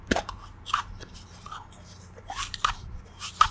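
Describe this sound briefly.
Long press-on nails tapping and scratching on a plastic Vaseline tub: a quick, irregular series of crisp clicks, some with a short hollow ring.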